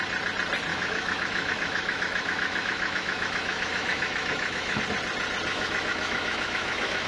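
Sawmill machinery running steadily, a continuous mechanical drone with a fast, even pulse.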